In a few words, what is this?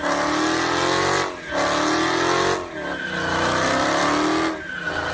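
car engine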